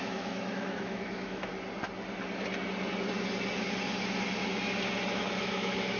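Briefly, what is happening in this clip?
The truck's 5.3-litre LS V8 running steadily on the move.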